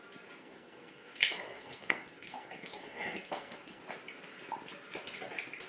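A dog's claws clicking and scrabbling on a tiled floor as it pounces and paws at a laser dot, a quick irregular patter that starts suddenly about a second in.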